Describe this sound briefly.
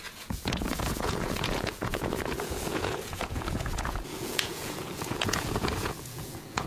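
Kitchen handling sounds of basin and utensils.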